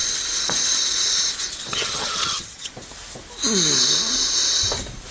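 A person's faint breathing: two long hissy breaths about three seconds apart, the second with a low voiced hum that slides down and back up, and a small click about a second in.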